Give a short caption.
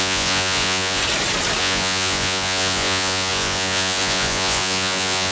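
Steady rain falling with a dense, even hiss.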